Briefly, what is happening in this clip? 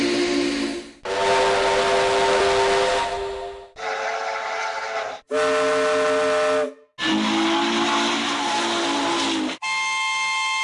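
A run of about eight separate steam train whistle blasts, each a different chord of several steady tones over a hiss. They follow one another with sudden starts and stops and short gaps between them.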